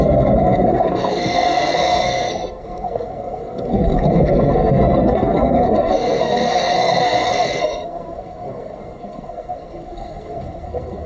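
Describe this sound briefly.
Scuba regulator breathing underwater: the hiss of each inhalation through the demand valve, and the bubbling rumble of each exhalation. There are four breaths.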